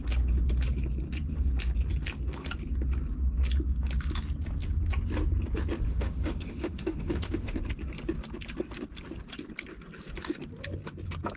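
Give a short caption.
Two people chewing and crunching mouthfuls of a rice-and-curry meal eaten by hand, picked up close: a dense, continuous stream of quick wet clicks and crunches.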